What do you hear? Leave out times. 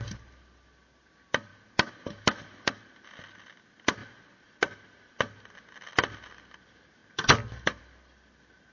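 Aerial fireworks exploding in an irregular string of sharp bangs, several with a deep booming tail, and a hissing crackle trailing some bursts.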